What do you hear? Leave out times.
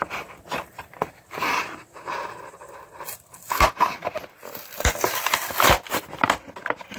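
Hands opening a diecast toy car's blister pack: the plastic bubble crinkling and the cardboard backing card tearing.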